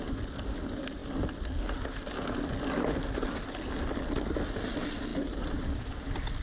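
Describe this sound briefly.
Mountain bike rolling fast down a dirt trail.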